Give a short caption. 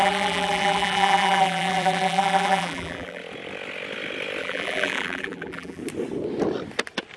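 Two-stroke chainsaw cutting into the trunk of a standing tree during felling cuts.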